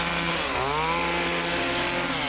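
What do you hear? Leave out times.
Chainsaw idling.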